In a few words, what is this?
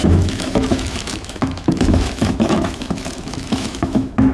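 plastic bag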